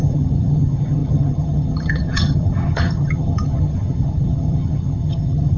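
A few small clicks and one sharper tick, about two and a half seconds in, as the cap is pulled off a glass Chanel Coco Mademoiselle perfume bottle, over a steady low hum.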